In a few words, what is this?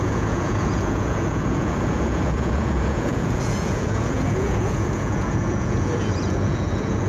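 car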